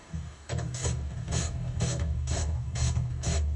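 Socket ratchet wrench clicking in a steady rhythm of about two strokes a second, starting about half a second in, as a 12 mm bolt is run down.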